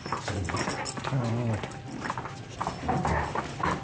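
Dogs play-fighting, with a low wavering growl about one and a half seconds in, amid scuffling and claws clicking on the hard floor.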